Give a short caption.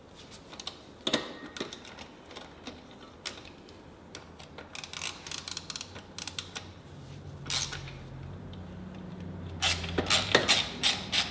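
Hand wrench working the rear axle carrier bolts of a Yamaha YFZ450R.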